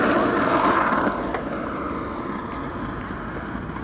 København, Denmark - Skateboarders
On a big hill streaked with curved lines (it's superb), skateboarders playing during a sunny afternoon.